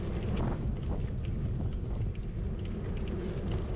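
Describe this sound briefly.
Steady city street and traffic noise heard from a moving bicycle, with wind rumbling over a GoPro's microphone.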